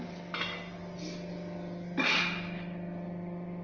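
Hydraulic press running with a steady motor and pump hum, broken by sharp metal clanks: one about half a second in, a lighter one a second in, and the loudest just past two seconds, ringing briefly.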